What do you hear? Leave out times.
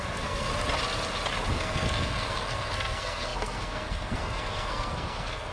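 Massey Ferguson 4707's three-cylinder diesel engine running steadily under load while pulling a two-furrow reversible plough, with a thin steady high whine over the low rumble. Scattered knocks and clatter come from the plough working through the soil.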